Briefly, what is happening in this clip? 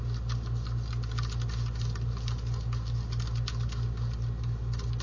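Clear plastic spoon clicking and scraping against a red plastic bowl in quick, repeated stirring strokes as a thick sauce is mixed, over a steady low hum.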